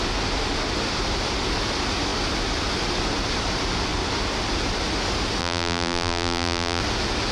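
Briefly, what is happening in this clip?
Steady rushing of wind and the ferry's churning wake heard from the open deck, with a low rumble underneath.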